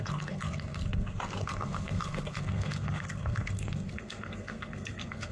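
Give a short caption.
A poodle eating a wet meal of oatmeal and vegetables from a bowl: many rapid, wet chewing clicks over a low steady hum.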